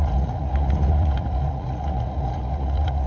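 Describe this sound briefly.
Riding a bicycle along a tarmac lane: a steady low rumble of wind on the camera microphone and tyres on the road, with small ticks and rattles from bumps.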